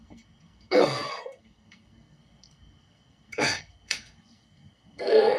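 A man's forceful exhalations while curling a barbell: four huffs, the longest about half a second in and near the end, with a short one in between.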